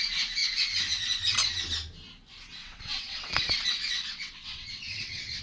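Small birds chirping and squawking over and over, with one short knock a little past the middle.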